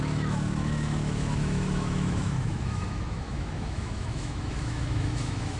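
A road vehicle's engine running close by, fading away about two and a half seconds in, with steady street traffic noise behind it.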